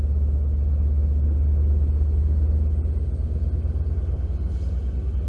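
Passenger train's diesel locomotive pulling away along the track with a steady low rumble.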